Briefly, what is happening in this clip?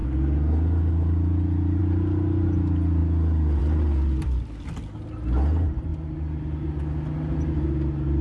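Jeep CJ5 engine running at crawling speed, heard from the cab.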